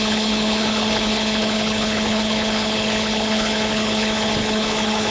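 Countertop electric blender running steadily at one speed, a constant motor hum, as it blends a homemade hair-treatment mixture.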